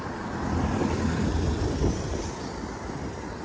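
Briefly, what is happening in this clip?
Riding a motorcycle through traffic: wind rumbling unevenly on the microphone over engine and road noise from passing vehicles.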